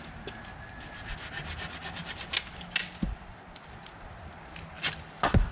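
Wood and soil scraping and rubbing, with scattered knocks, then a few sharp hatchet strikes into a wooden pole about five seconds in.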